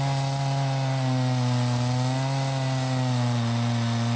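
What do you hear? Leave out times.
Chainsaw mill's two-stroke chainsaw at full throttle, ripping lengthwise through a large cedar log.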